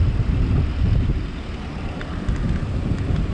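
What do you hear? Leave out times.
Gusty wind buffeting the microphone.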